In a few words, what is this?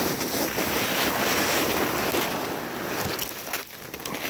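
wind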